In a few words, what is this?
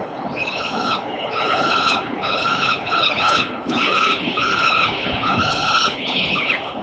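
peregrine falcon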